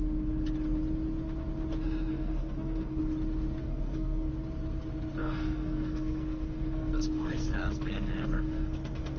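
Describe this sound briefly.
An engine drones steadily in a low hum.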